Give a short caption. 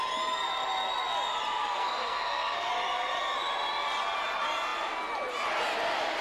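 Large concert crowd cheering and screaming, with many high shrieks and whoops.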